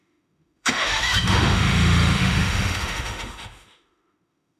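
Honda 3813 riding mower's engine, choked, being cranked by its electric starter for about three seconds on a start attempt. The sound begins suddenly about a second in and tails off before the end.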